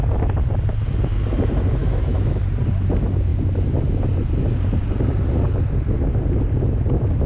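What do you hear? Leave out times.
Loud, steady wind buffeting on the action camera's microphone from the speed of a fast downhill run on a kick scooter: a heavy low rumble with a rushing hiss above it.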